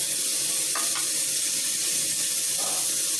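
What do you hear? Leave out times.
A spoon tapping and scraping a few times while spooning thick kefta-and-tomato sauce onto slices of toast in a baking tray, over a steady hiss.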